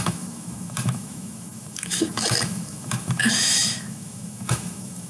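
Scattered computer mouse and keyboard clicks, single sharp clicks at irregular intervals, with a brief soft hiss about three and a half seconds in.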